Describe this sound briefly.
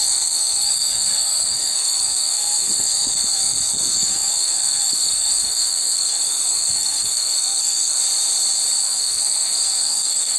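Dense, steady chorus of insects: a continuous high-pitched shrilling that holds at one level without a break.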